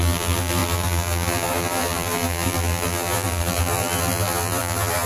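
Steady, even rush of fast-flowing river water, with a low rumble underneath.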